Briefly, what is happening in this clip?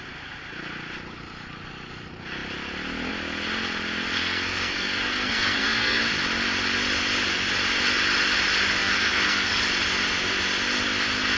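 Yamaha YZ450F single-cylinder four-stroke dirt bike engine at riding speed, with heavy wind rush on a helmet camera.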